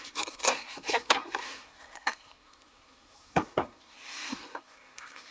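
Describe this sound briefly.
A kitchen knife cutting bell peppers on a wooden cutting board, giving a series of sharp knocks in clusters. Poultry calls in the background.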